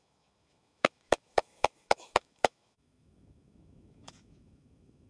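A quick run of seven sharp clicks, evenly spaced at about four a second, then a single faint click a little later.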